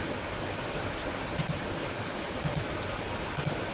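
Computer mouse button clicked three times about a second apart, each click a quick double tick as the button is pressed and released, over a faint room hiss.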